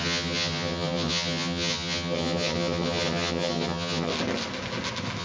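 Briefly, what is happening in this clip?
Small racing machine's engine running steadily at a distance, with a constant crackling hiss over it.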